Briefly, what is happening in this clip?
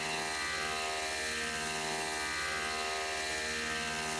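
Tormach CNC mill cutting 6061 aluminum with an end mill, under a steady hiss of air blast. The cut rings with several steady whining tones that shift and pulse as the tool engages.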